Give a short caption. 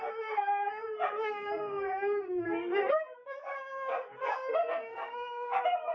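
Several Siberian huskies howling together, their overlapping voices gliding up and down in a long chorus.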